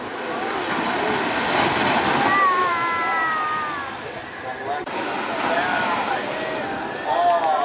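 Shorebreak waves crashing and washing up the sand, loudest about two seconds in. A person's long, slightly falling shout rises above the surf a few seconds in, and more shouting voices come near the end.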